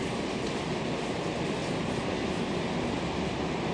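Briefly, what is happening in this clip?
Montreal Metro MR-63 rubber-tyred subway train, a steady loud rumble and hiss of the train in the station.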